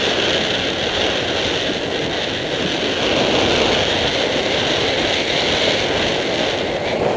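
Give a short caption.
Steady wind noise buffeting the microphone, mixed with the running noise of an off-road vehicle driving along a dirt track.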